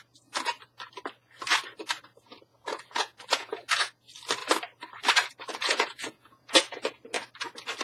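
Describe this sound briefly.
Latex twisting balloons squeaking and rubbing against each other in quick, irregular bursts as they are twisted into ear twists and small bubbles. The balloons have almost no powder on them, which makes them squeak more.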